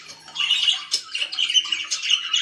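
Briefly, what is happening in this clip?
Several budgerigars warbling and chattering in a continuous, busy stream of rapid short calls.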